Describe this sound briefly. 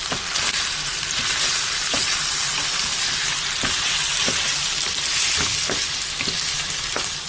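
Beef chunks sizzling in hot oil in a nonstick pan, stirred with a wooden spatula that gives short taps and scrapes against the pan.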